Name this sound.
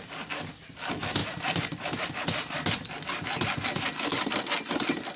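hacksaw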